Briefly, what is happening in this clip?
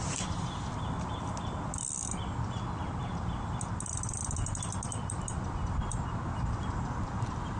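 Fixed-spool reel's drag ticking and buzzing in spells as a hooked carp pulls line off against it.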